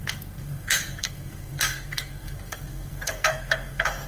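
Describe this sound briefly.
Sharp plastic clicks and taps from handling a wired kitchen switch board plate, scattered throughout.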